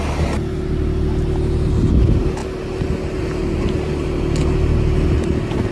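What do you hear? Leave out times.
Farm diesel engine running steadily, a low even hum.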